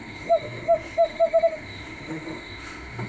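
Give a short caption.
Night insects chirring steadily.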